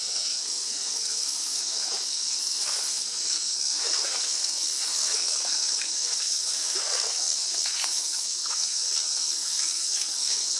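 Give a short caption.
A steady, high insect chorus of chirping that never lets up, with scattered splashes and drips as a rake is lifted out of and pushed back through algae-choked water.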